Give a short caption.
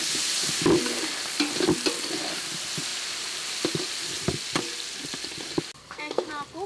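Garlic, shallots, lemongrass and lime leaves sizzling in hot oil in an aluminium pot, with a metal spatula scraping and knocking against the pot bottom as they are stirred.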